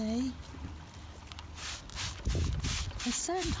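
Hand trigger spray bottle squirting onto plant leaves, a quick run of short hissing sprays about three or four a second starting about two seconds in, with a low rumble underneath.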